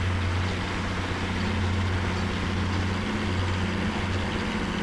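County 754 Super Four tractor's diesel engine running steadily, a faint low hum under film hiss.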